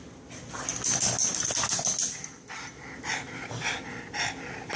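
A Shih Tzu and a Boston terrier play-fighting. About a second in there is a loud burst of scuffling dog noise lasting about a second and a half, then short breathy sounds about twice a second.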